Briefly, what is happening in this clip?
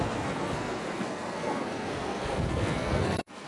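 Waves washing on a pebbly shore, with wind buffeting the microphone.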